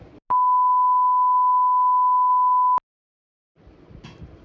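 Edited-in beep tone: one steady, high, pure beep lasting about two and a half seconds. It cuts in and out abruptly, with dead silence on either side.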